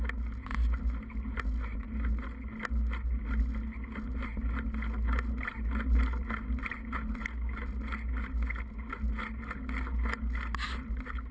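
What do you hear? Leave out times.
Wind buffeting the microphone of a camera on the move along a rough dirt trail, with a steady low hum and frequent small knocks and rattles from the bumpy ground.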